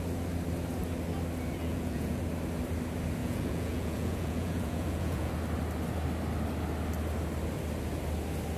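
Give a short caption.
Steady rush of ocean surf breaking on the beach, with a low wind rumble on the microphone.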